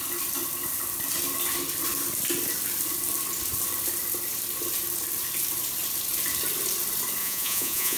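Shower spray running steadily, water falling and splashing onto a stone-tile shower floor: an even hiss.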